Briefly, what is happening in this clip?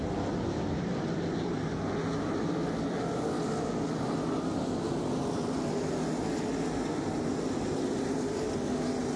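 A field of 305 sprint cars racing, their V8 engines running together in a loud, steady, unbroken drone.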